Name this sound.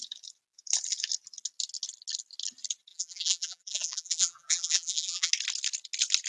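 foil wrapper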